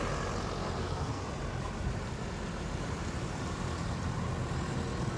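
Vehicle engines running as cars and a pickup truck drive slowly along a snow-covered street, with a steady low rumble of wind on the microphone.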